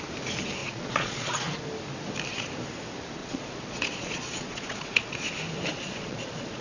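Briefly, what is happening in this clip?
Cardboard and paper inserts of an iPhone box handled by hand: scraping and rubbing of card on card and on a wooden table, with scattered light clicks and taps.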